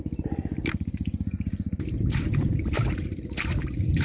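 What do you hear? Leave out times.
Wet mud and shallow water squelching and sloshing, with several sharp splats and knocks, as a metal bowl is worked in the mud of a drained pond.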